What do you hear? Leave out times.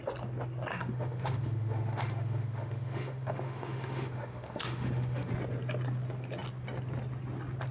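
Close-up mouth sounds of eating rice and chicken by hand: chewing and wet smacking with many short sharp clicks.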